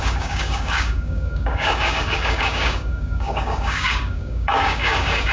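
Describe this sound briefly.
Fingertips rubbing a decor transfer down onto a deeply grooved, distressed wooden sign, pressing it into contact and feeling for air bubbles.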